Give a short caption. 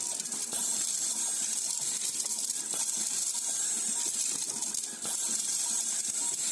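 Automatic screw-fastening machine and screw feeder at work, heard as a steady hiss with occasional faint clicks.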